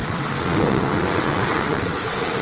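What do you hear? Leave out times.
A pressure washer running steadily in the background, a constant even hiss with no breaks.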